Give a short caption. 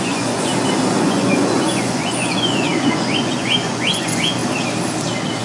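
Backyard outdoor ambience with a songbird singing.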